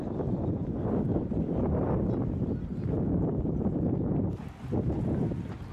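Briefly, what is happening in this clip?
Wind buffeting the microphone.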